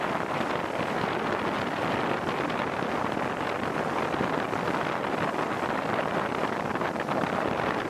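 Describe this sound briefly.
Wind buffeting the microphone over the steady rushing noise of a boat under way on open water.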